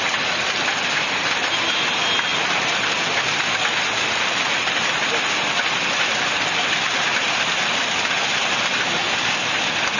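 Hailstorm: heavy rain and hailstones pelting hard ground in a dense, steady hiss.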